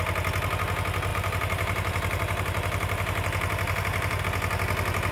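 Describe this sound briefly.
Tractor engine idling steadily.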